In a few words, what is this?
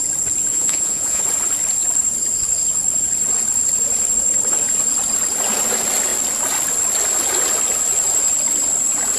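flowing water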